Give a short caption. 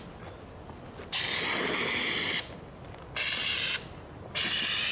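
Handheld fire extinguisher discharged in short bursts onto a burning lawn mower.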